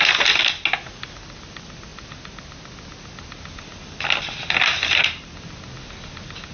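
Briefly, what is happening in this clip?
Paper notebook pages being turned by hand.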